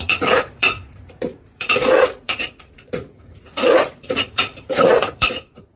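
Metal spoon scraping and clinking against the inside of a metal pressure cooker as thick carrot halwa is stirred with khoya, in irregular strokes.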